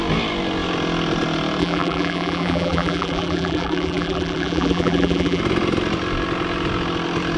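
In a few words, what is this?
dirt bike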